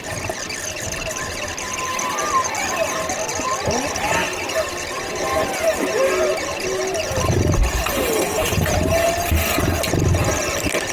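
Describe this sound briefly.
Fast-forwarded audio, sped up about fifteen times.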